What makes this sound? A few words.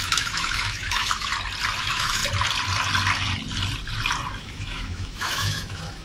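pouring milk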